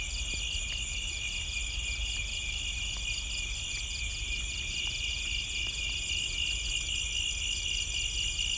Koh mak field night
Night walk on Koh Mak island in Thailand
field, ambient, crickets, kohmak, thailand, nature, evening, night